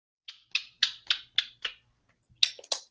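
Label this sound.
hands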